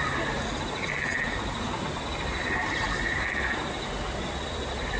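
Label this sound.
animal calls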